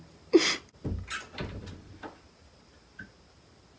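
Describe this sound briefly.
Handling noise close to the microphone.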